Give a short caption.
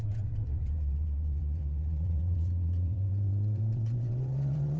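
Nissan SR20DET turbocharged four-cylinder engine pulling hard under acceleration, heard from inside the car.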